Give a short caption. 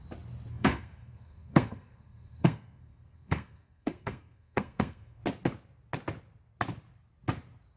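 Hard chopping blows from a long-handled tool striking an old couch, about sixteen sharp whacks.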